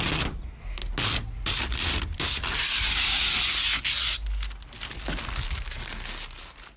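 Protective plastic film being peeled off a polycarbonate hatch panel: a loud crackling, rustling noise full of sharp crinkles that stops abruptly near the end.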